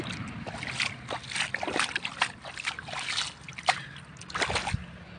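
Bare feet splashing and sloshing through shallow muddy water in a flooded field, in irregular steps, with a faint steady low hum underneath.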